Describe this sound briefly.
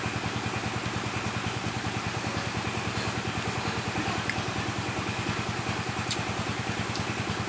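A steady faint hum with a thin high whine above it that stays constant throughout.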